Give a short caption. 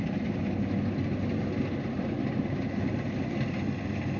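Kubota DC-70 combine harvester's diesel engine running at a steady working speed while the machine cuts rice, a constant low hum with no let-up.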